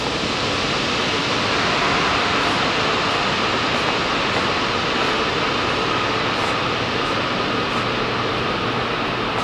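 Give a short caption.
Busy railway station hall ambience: distant crowd voices and footsteps echoing in a large hall.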